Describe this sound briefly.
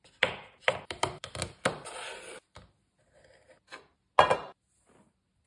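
Kitchen prep sounds in short edited clips: a knife, bowls and utensils knocking on a wooden worktop and ingredients tipped into a bowl for cookie dough. Irregular knocks and clatter, with brief silent gaps between clips.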